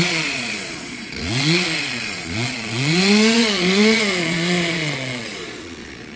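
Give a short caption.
Gasoline chainsaw cutting into a tree stump, its engine revving up and dropping back over and over.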